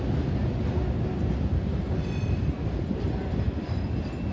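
Empty centerbeam flatcars of a freight train rolling across a steel girder bridge: a steady, heavy rumble of wheels on the bridge.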